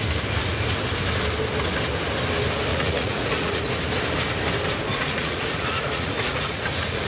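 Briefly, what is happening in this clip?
Freight cars of a passing train, covered steel coil cars and boxcars, rolling by at steady speed: a continuous rumble and clatter of steel wheels on the rails.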